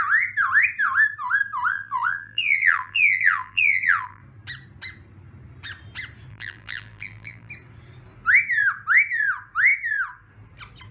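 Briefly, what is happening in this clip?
Caged black laughingthrush (khướu mun) singing loud, clear whistled phrases. Each phrase is a quick run of repeated falling notes, and the bouts come one after another with short pauses between them.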